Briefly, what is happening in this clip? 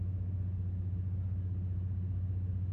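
Steady low drone of an idling diesel engine, heard inside a standing 12-series passenger coach, even and unchanging throughout.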